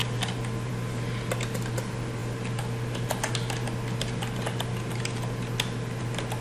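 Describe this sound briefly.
Computer keyboard being typed on: irregular key clicks as a short line of text is entered, over a steady low hum.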